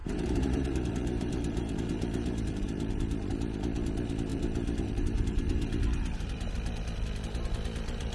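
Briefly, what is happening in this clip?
Gasoline brush cutter engine.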